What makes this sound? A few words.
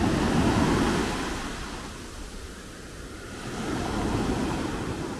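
ocean waves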